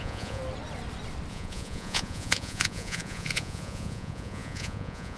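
A few sharp clicks and taps in quick succession over a steady low outdoor rumble.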